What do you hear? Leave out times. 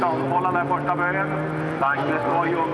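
Folkrace cars racing on a dirt track, their engines a steady drone heard beneath a voice that talks throughout.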